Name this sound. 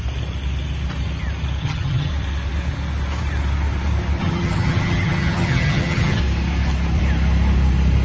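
vehicle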